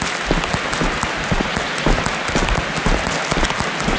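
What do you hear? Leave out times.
Footsteps of a hiker walking at a steady pace on a gravelly, leaf-covered old road: low thuds at an even walking rhythm, with many small crunches and clicks between them.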